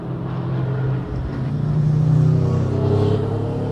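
Motorcycle engine on the race circuit, revving and changing gear, with the note dropping about a second in and then climbing. It grows louder to a peak a little past halfway.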